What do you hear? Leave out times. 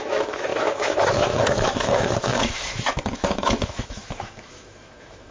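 White plastic paint-mixing palette handled close to the microphone.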